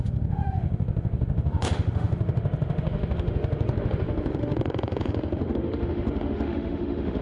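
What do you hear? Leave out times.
Formation of Marine Corps Cobra and Huey helicopters flying low overhead, their rotor blades beating in a fast, even pulse.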